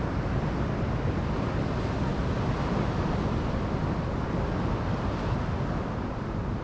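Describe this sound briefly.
Sea surf breaking and washing up a pebble beach in a steady rush, with some wind on the microphone.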